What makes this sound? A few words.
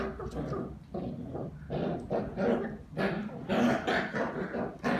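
dog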